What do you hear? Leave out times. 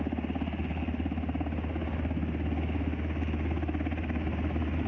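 MH-60T Jayhawk helicopter's rotors and twin turboshaft engines running: a loud, steady mechanical noise with a strong low hum.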